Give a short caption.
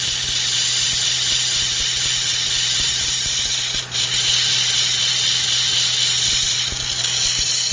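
Belt grinder grinding the edge of a stainless-steel yanagiba sashimi knife: a steady high hiss of steel on the abrasive belt over the motor's low hum.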